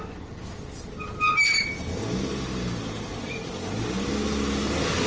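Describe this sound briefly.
A motor vehicle's engine running, its pitch sliding up and down.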